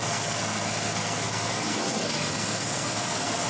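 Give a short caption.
Morbark 40/36 whole-tree chipper running steadily with nothing being fed: the drone of its large diesel engine and the rush of its spinning chipper drum, holding an even pitch and level throughout.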